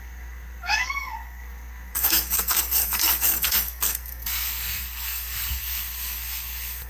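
A few short rising chirps about a second in, then a quick run of sharp clicks as seasoning is shaken out over the bowl, followed by a steady hiss of salt pouring from a pouch onto shredded carrots.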